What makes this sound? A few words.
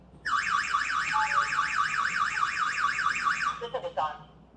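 alarm siren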